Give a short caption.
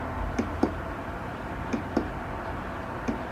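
Light, sharp clicks at uneven intervals, often two close together, about twenty in all, over a faint steady low hum.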